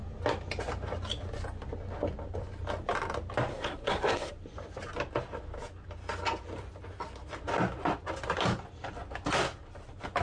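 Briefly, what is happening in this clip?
Plastic motorcycle fairing panel being worked loose by hand: an irregular string of clicks and knocks as its tabs and clips pop free and the plastic rubs and bumps against the frame.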